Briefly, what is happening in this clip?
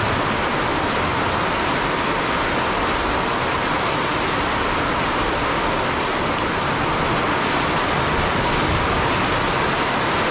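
Steady rain falling, an even hiss that neither builds nor breaks.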